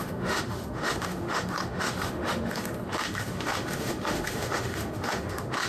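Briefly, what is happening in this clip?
Close-up chewing and crunching of crispy shoestring potato fries (jhuri alu bhaja), a run of irregular sharp crackles as the bites are chewed.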